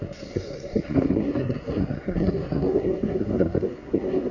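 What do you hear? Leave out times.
A 060-EA (LE5100) electric locomotive approaching slowly with its train, a low uneven rumble of wheels and running gear.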